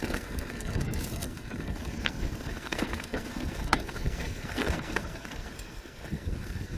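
Scott Genius full-suspension mountain bike rolling along a dry, rocky dirt singletrack: a steady rumble of tyres on dirt with many short clicks and knocks as the bike rattles over rocks and roots.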